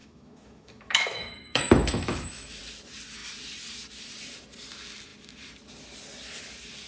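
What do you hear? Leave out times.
Abrasive paste being rubbed with a paper towel onto a burl-and-resin bowl spinning on a wood lathe: a steady scratchy hiss in stretches with short breaks. A few sharp knocks come in.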